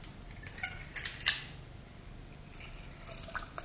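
Metal hand lime squeezer clinking and clicking against a stainless steel cocktail shaker tin. One sharp, loud clink comes about one and a half seconds in, with a few lighter clicks near the end.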